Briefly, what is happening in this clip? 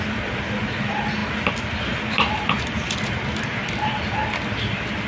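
Kitchen knife slicing through soft saba bananas and knocking against a wooden chopping board.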